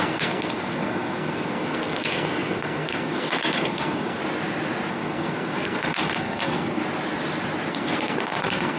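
Glossy catalog pages being turned and handled: short crinkling, rustling bursts of paper, about half a dozen, separated by quiet gaps.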